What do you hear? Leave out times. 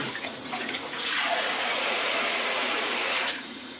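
Water spraying from a hand-held shower head into a shallow bath and splashing, as a steady hiss.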